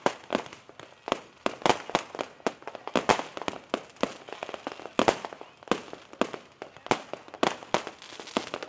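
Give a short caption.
Aerial fireworks going off: an uneven, rapid string of sharp bangs and pops.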